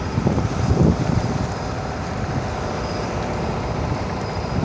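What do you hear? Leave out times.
Boat engines running with water and wind noise.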